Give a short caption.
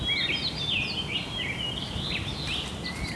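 Songbird singing.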